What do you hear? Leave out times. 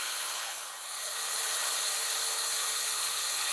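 Hand sanding with a grit-covered rod along the metal frame of a pocket knife.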